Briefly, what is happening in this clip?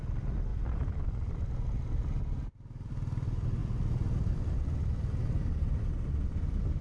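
Royal Enfield Classic 350 single-cylinder motorcycle engine running steadily while riding.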